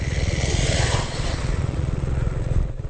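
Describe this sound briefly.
Bajaj Dominar 400's single-cylinder engine running steadily at riding speed, under wind and wet-road noise on the camera's microphone.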